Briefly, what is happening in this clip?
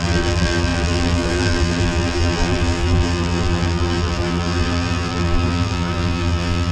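Kubota B2601 compact tractor's three-cylinder diesel engine running steadily while working a rear blade through icy snow.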